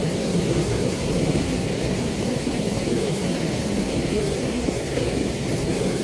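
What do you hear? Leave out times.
Steady rushing of water churning out below a river weir's sluice gates, an even noise with no breaks.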